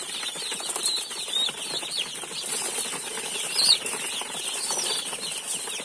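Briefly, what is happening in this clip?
A large crowd of day-old broiler chicks peeping nonstop, many high, short cheeps overlapping into a steady chorus.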